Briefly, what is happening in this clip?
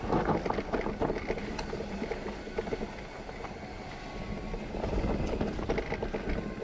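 Mountain-bike ride noise on a rooty dirt descent: tyres running over dirt, the bike's frame and chain rattling, and several louder knocks as the wheels hit roots and bumps, over a steady low rumble.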